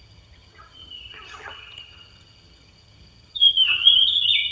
魚池鄉五城村三角崙, Taiwan - in the woods
birds sound, Ecological pool, frogs chirping, in the woods